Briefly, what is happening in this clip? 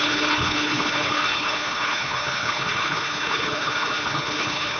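WS-600 window-cleaning robot running: its suction fan motor whirs steadily with a constant hum, holding the robot against the board as it crawls across it.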